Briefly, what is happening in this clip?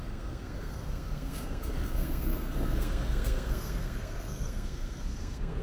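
City-street road traffic.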